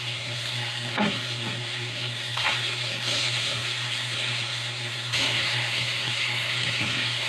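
Cubes of salt-and-pepper-marinated pork sizzling in a hot wok as they begin to brown, with a sharp knock about a second in and a lighter one soon after. The sizzle gets louder about five seconds in.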